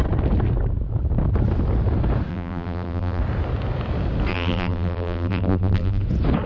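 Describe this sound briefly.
Loud wind rushing over a skydiver's camera microphone during the jump, buffeting unevenly with a few brief dips.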